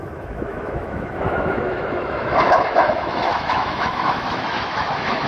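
Blue Angels jets flying over in formation: a jet roar that swells and grows brighter about halfway through, then holds.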